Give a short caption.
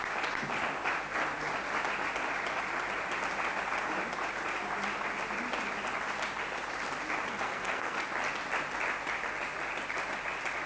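An audience applauding steadily.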